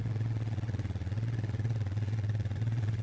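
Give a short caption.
Small ATV engines running steadily at trail speed, one low, even engine note.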